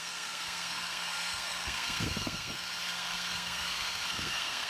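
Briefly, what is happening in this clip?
Electric drill spinning a foam polishing pad against a plastic headlight lens, buffing in polishing compound at the polishing stage of a headlight restoration. A steady high motor whine that wavers a little in pitch, with a few short thumps along the way.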